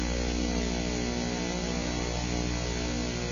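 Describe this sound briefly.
Steady electrical mains hum with a buzz of overtones and a light hiss, unchanging throughout.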